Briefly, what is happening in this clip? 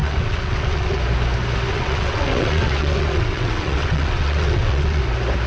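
Boat running under way on a Yamaha 115 outboard.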